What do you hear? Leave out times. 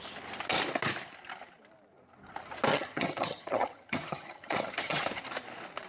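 Swords striking plate armour and a wooden shield in an armoured sword bout: a couple of blows, a short lull.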